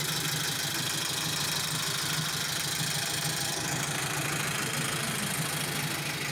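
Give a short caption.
A car engine idling steadily, with a low hum and a strong hiss over it.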